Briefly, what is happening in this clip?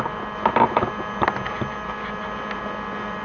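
Low steady hum with several thin steady tones from the running ozone generator and analyser.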